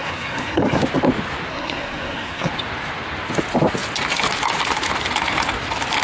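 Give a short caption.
Epoxy being measured and mixed by hand: scattered sharp clicks and knocks as the hardener can's pump and a plastic mixing cup are worked on a wooden bench.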